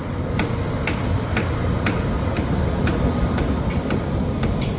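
Evenly spaced sharp knocks, about two a second, over a heavy low rumble, cutting off abruptly about four and a half seconds in.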